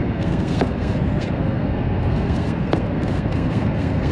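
Knife slicing an onion, with two sharp clicks of the blade meeting the surface beneath, over a steady low rumble of background noise.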